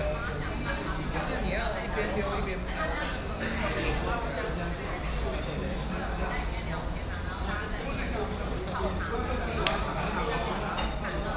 Yonghe District, New Taipei City - In the restaurant
In the restaurant, Binaural recordings, Zoom H6+ Soundman OKM II
New Taipei City, Taiwan